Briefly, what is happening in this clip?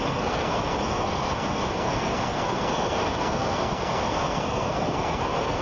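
Car driving fast on a race circuit: a loud, steady mix of engine, tyre and wind noise heard onboard.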